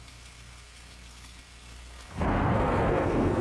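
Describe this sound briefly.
A steady high test beep sounds first as about eight short pips.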